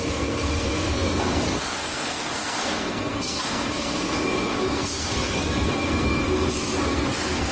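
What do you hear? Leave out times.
Automatic case erector and carton sealing machine running.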